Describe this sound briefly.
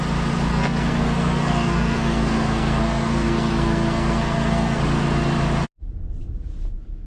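Stand-on lawn mower's engine running steadily at high throttle, the mower stuck in wet turf and hooked to a tow strap.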